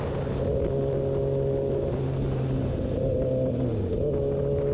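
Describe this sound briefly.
Kawasaki ZX-6R's inline-four engine running at steady cruising revs, heard from on the bike with wind and road noise.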